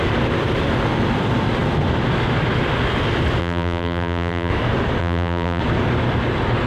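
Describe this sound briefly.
Volvo FH13 540 wood chip truck's 13-litre straight-six diesel running steadily, with a deep rumble, as the truck drives past pulling its chip trailer.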